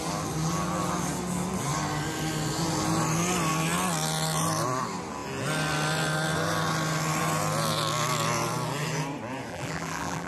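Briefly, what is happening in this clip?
Electric 2WD RC buggies racing on a dirt track.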